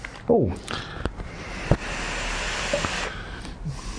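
Long breathy hiss of a lung hit on a sub-ohm dripping atomizer with a 0.14 ohm coil at 90 watts. The hiss swells for about two seconds and breaks off a little after three seconds in, with a couple of light clicks.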